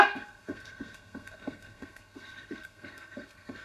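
Footfalls of trainers jogging on the spot on a carpeted floor, short soft thuds at about three a second.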